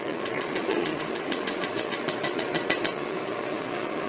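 Rapid, even tapping of a blender cup against a glass mason jar, about seven light knocks a second, shaking powdered egg out into the jar; the tapping stops about three seconds in.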